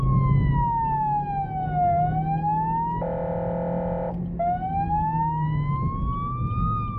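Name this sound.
siren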